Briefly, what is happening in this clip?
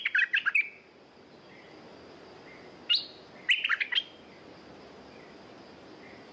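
Caged merbah lekir bulbul (Thai dok taeng) singing as a lure bird.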